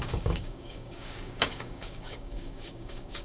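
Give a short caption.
2014 Bowman football cards handled by hand.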